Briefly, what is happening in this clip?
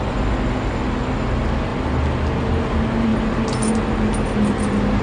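A steady low rumble and hum.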